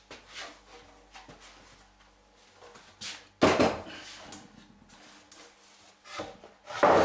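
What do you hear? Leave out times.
A thick wooden board being set down and shifted on a wooden workbench: a few separate wood-on-wood knocks.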